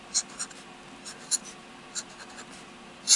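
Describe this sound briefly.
Sharpie marker writing on paper: a string of short, faint strokes with brief quiet gaps between them.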